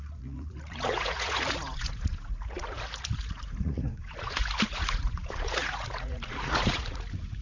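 Shallow seawater sloshing and splashing in irregular surges, about two a second, as someone wades through it. A low, steady rumble runs underneath.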